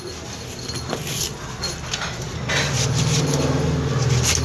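Puppy playing with a rubber slide sandal on a concrete floor: a few sharp taps and scuffs as the slipper knocks against the floor, the loudest near the end. A low hum rises in the second half.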